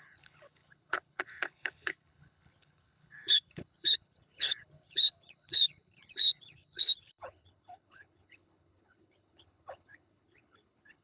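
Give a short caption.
Francolin (teetar) calling.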